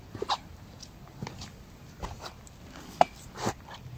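A handful of short, sharp knocks and scrapes, about five in four seconds, the loudest a little after three seconds in: handling noises as a small fish is swung in on the line and landed.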